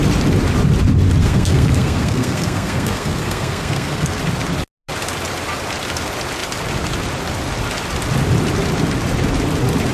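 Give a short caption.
Steady rain hiss with low rumbles of thunder rolling in and fading.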